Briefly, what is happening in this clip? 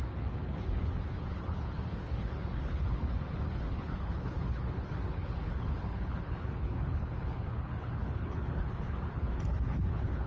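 Wind buffeting the microphone over a steady low outdoor rumble.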